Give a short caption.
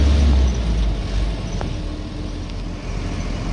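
An old car's engine and road noise heard from inside the cabin while it drives slowly.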